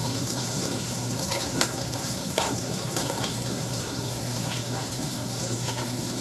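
Coconut milk simmering faintly in a wok, with a few soft clicks and plops as tuna steaks are laid into the sauce.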